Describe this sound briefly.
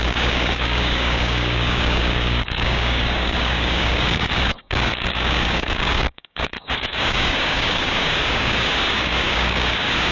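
Loud, steady static hiss from the analog FPV video link's audio channel.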